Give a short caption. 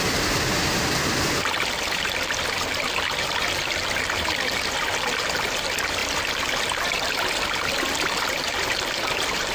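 Rushing water at a rocky pool below a small waterfall, giving a smooth, even hiss.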